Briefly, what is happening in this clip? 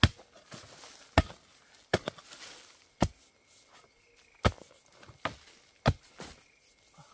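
Hoe digging out a bamboo shoot: about ten sharp blows into the soil and roots, irregularly spaced, some in quick pairs.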